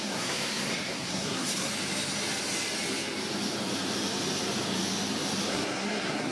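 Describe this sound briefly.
Loud, steady machine noise: a dense rushing sound with a low hum underneath, unchanging throughout.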